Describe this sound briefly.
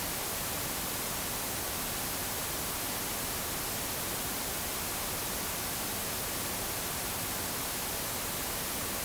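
TV static: a steady, even hiss of white noise, strongest in the high frequencies, with no tone or rhythm in it.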